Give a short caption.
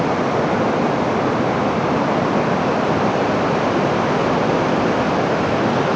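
Water pouring over a stepped river weir: a steady, loud rush of churning white water.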